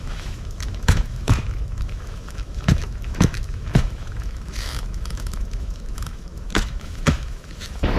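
Footsteps and gear knocks of a skier hiking uphill on thin snow: sharp clicks, often in pairs about half a second apart, with pauses between. About seven seconds in, a louder, denser rustling sets in.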